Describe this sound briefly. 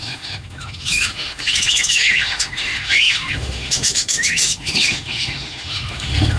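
A flock of budgerigars chattering and warbling: a dense, unbroken run of short high chirps and squawks, with occasional sharp clicks.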